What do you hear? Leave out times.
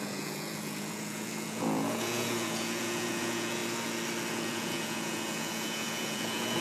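A quad (ATV) engine running while riding.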